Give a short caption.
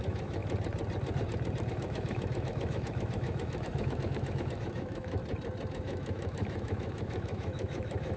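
Computerised embroidery machine stitching a design, a fast, even needle rhythm with a motor hum.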